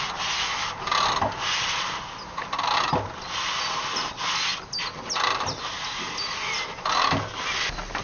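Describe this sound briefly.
Irregular rubbing and scraping noises with occasional clicks from hands handling a racing bicycle's wheels and frame.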